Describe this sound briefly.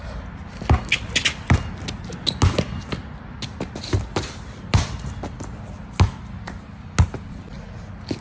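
Basketball bouncing on an asphalt driveway: about ten sharp bounces at uneven spacing.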